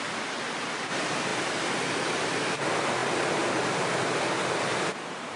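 Waterfall rushing: a loud, steady, even wash of falling water. Its level jumps up abruptly about 1 and 2.5 seconds in and drops sharply near the end.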